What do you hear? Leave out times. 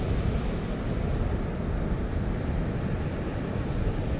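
Surf washing onto a sandy beach, with wind rumbling on the microphone.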